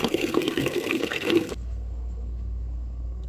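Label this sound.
water tap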